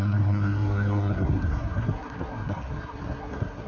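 Emergency vehicle siren in a fast yelp, rising and falling about three times a second and fading away. Under it a steady low drone runs and stops about one and a half seconds in.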